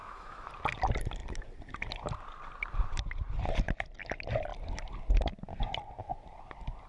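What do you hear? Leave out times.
Seawater sloshing, gurgling and splashing against a small camera held at and just under the surface, with many irregular sharp splashes.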